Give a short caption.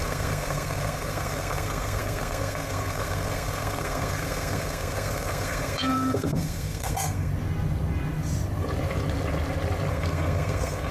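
Fish curry bubbling at a steady boil in a metal pan, a continuous bubbling hiss.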